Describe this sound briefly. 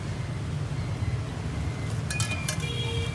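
Steady low rumble of street traffic.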